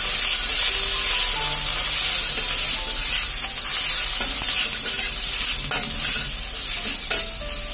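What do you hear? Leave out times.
Onion and spice paste sizzling in mustard oil in a stainless steel kadai while a steel spatula stirs and scrapes it round the pan, with a few sharper scrapes or knocks of the spatula on the metal.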